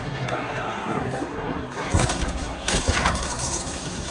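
Dramatic film sound mix: a deep, steady rumble under heavy rain, with two sharp hits about two and three seconds in.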